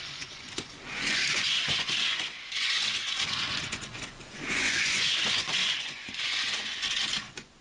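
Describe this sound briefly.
Hot Wheels die-cast toy trains with metal bases rolling and rattling along plastic Hot Wheels track in repeated runs.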